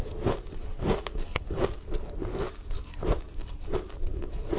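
Frozen shaved ice being bitten and chewed, a string of sharp, irregular crunches about twice a second.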